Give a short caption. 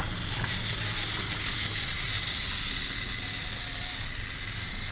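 Battery-powered Tomy James toy train running on plastic track: its small electric motor and gears make a steady high whine whose pitch wavers slightly.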